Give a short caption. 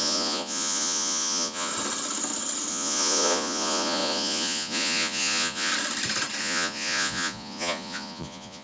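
A hand-held turning chisel cutting into a large wooden log spinning on a wood lathe.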